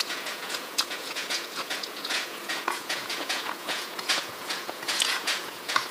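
Close-miked chewing of a mouthful of rice and vegetables, with irregular wet mouth clicks and lip smacks several times a second, and light squelching of fingers mixing rice on the plate.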